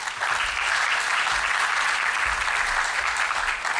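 Audience applauding. The clapping swells up within the first half second and then holds steady.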